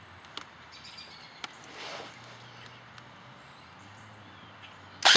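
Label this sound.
airsoft gun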